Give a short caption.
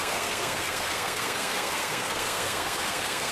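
Steady, even rush of heavy storm rain and rough water.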